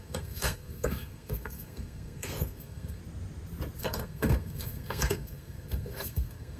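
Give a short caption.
Cardboard jigsaw puzzle pieces being handled and set down on a table: faint, irregular light clicks and taps.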